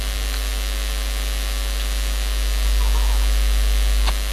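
Steady electrical mains hum with a buzz of evenly spaced overtones. It swells louder for about a second and a half near the end, then drops back with a click.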